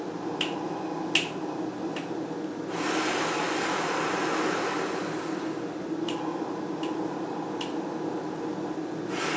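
A man doing a paced breathing exercise, in for four counts and out for four: a long, airy exhale of about three seconds begins about two and a half seconds in, and another starts near the end. Between them the quieter inhale stretches carry sharp ticks keeping the count, about every three-quarters of a second.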